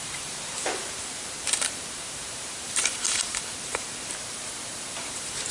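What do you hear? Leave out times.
Scattered light clicks and taps, a dozen or so at irregular intervals, from small metal carburetor parts and tools being handled and set down on a workbench.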